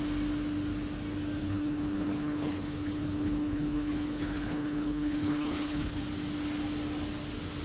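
A steady hum on one unchanging tone, over an even background hiss.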